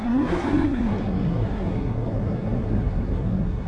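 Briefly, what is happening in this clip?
Kawasaki Z900's inline-four engine under way.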